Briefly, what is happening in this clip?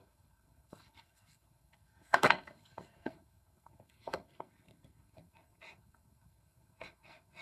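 Hand file rasping across a rosewood tenon in short, irregular strokes, shaping it at an angle so it just starts to enter its mortise.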